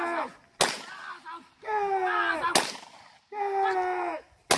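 Three loud, drawn-out yells that fall in pitch, each cut off by a sharp crack of a stick striking a plastic canister, about every two seconds.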